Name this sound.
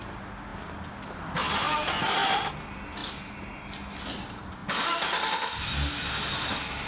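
car engine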